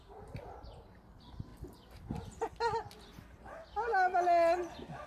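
Two pitched animal cries: a short wavering one about two and a half seconds in, then a longer, louder one that falls slightly in pitch about a second later.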